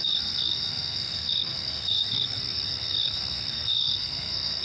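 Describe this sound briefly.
Cricket chirping.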